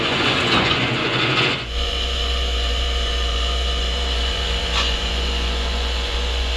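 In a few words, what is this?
hydraulic bender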